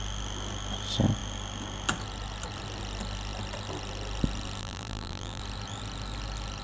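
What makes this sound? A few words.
electrical hum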